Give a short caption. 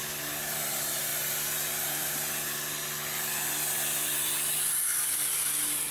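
Pressure-washer lance spraying chemical cleaner onto a truck trailer: a steady hiss of spray over a steady low hum.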